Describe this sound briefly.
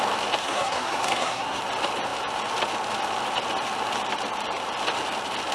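Steady noise of a car driving on a wet highway in rain, heard from inside the car: tyres hissing on the wet road and rain on the windscreen, with faint scattered ticks.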